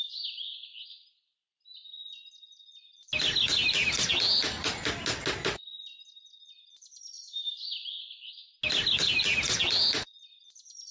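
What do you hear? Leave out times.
Birds chirping in short repeated calls.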